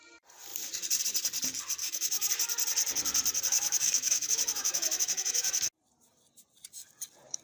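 A small hand file rasping back and forth over a tiny metal part of a die-cast toy model, in quick even strokes several a second. It stops abruptly about five and a half seconds in, leaving only faint light scratches.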